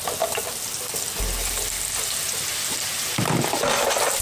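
Sliced mushrooms sizzling as they go into a pan of hot olive oil and butter, a steady frying hiss with a few light taps early on as pieces land. A louder clatter comes about three and a half seconds in, and again near the end.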